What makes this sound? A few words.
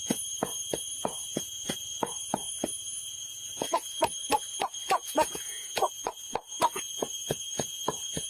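mortar and pestle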